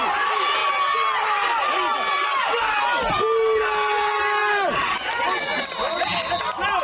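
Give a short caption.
Sideline spectators at a youth football game yelling and cheering over one another.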